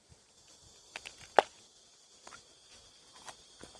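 A few sharp, crisp snaps and crunches of a fresh Kaltan Triple chili pepper being broken open and bitten into, the loudest about one and a half seconds in.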